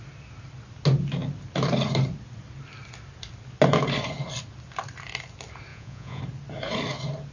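Metal spoon scraping and knocking against the inside of a stainless steel pot while stirring flour soup. There are about five short, irregular scrapes with quiet stirring between them.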